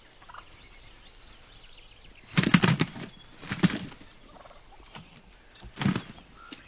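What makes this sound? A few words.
wild turkey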